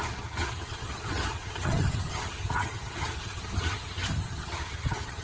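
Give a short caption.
Chicken pieces, capsicum and onion stir-fried in a thick sauce in a hot pan: a steady sizzle under the scrape of a stirring utensil.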